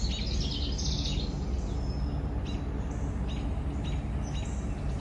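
Birds chirping: a quick run of chattering calls in the first second or so, then short high calls repeating about once a second, over a steady low rumble.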